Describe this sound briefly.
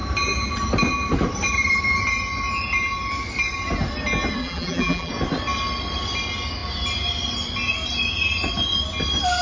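Trinity Railway Express commuter train of Bombardier bilevel cars pulling into a platform.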